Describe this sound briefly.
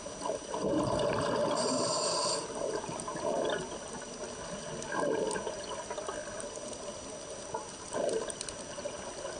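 Scuba diver breathing through a regulator, heard underwater.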